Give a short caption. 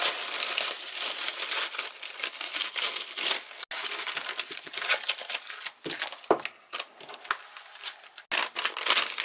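Kraft paper packaging being handled and unwrapped: honeycomb paper wrap and a paper bag crinkling and rustling, with tape peeled off, in bouts broken by short pauses.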